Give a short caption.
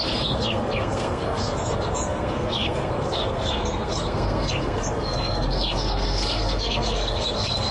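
A flock of small birds calling together in a tree: many short, overlapping chirps with a few brief trills mixed in.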